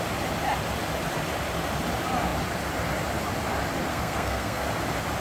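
Clear spring-run water rushing over rocks and spilling over a low weir in a small cascade: a steady, even rush of water.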